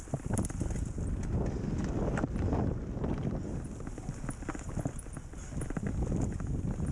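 Mountain bike rolling fast over a bumpy forest dirt track: a steady rush of wind on the microphone, with irregular clicks and rattles from the bike and handlebar map board jolting over the ground.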